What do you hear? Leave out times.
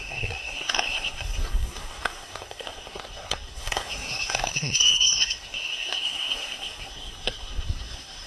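Gulls calling over surf: repeated short, wavering cries above the low rumble of waves breaking.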